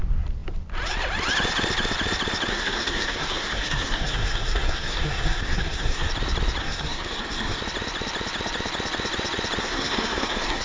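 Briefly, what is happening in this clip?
Cordless drill spinning over a Jerry Howell V-twin model petrol engine: a steady high whine from the drill with the engine's rapid rhythmic chatter beneath, and no firing. The engine is flooded and kicking fuel out.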